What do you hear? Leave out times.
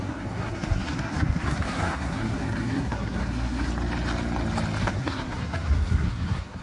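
Subaru Sambar mini truck's small engine driving around.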